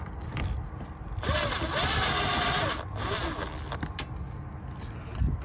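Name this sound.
impact driver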